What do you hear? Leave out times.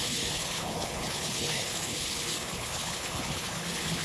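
Spring water pouring in a steady stream from an open pipe spout and splashing down below it.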